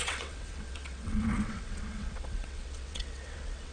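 A few faint computer keyboard keystrokes in the first half second, then near silence: room tone.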